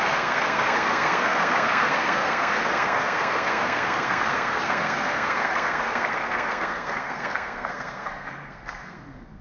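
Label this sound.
applause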